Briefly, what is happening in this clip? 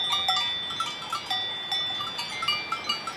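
Goat bells on the collars of a grazing herd clanking irregularly, the ringing tones of several bells at different pitches overlapping.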